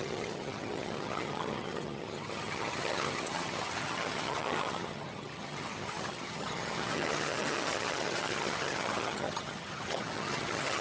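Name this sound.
waves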